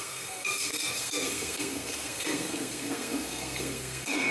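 A spoon stirring chicken and masala in a stainless steel pot, scraping and knocking against the metal wall, with the pot ringing briefly at each knock. Underneath is a low sizzle of the chicken frying in oil. The loudest clang comes near the end.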